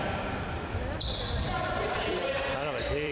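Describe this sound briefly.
Basketball being dribbled and bouncing on a hardwood court, with players' and spectators' voices carrying throughout and echoing in a large sports hall. A few sharper knocks stand out over the steady din.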